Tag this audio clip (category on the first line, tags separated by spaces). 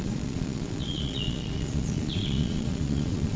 Soundscapes > Nature
natural-soundscape alice-holt-forest sound-installation Dendrophone weather-data soundscape data-to-sound phenological-recording nature artistic-intervention field-recording raspberry-pi modified-soundscape